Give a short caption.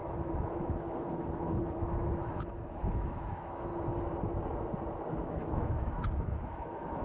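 Wind buffeting the microphone and tyre rumble on a steel bridge deck, heard from a moving e-bike.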